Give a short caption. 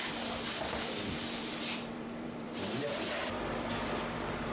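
Hand-operated micro-tube bender being worked: two bursts of hissing scrape as the handle swings the roller around the steel cone.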